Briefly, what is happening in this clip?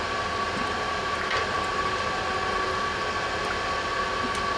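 Steady background hum with a constant high whine, over which a screwdriver clicks lightly on the screws of the Aisin 09D automatic transmission's filter.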